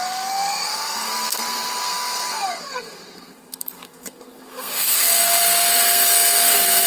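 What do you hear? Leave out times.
Hot-air rework station blowing, a steady hiss of air with a fan whine that climbs in pitch, holds.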